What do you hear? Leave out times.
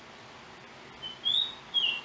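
Yellow oriole singing: short phrases of clear, whistled notes.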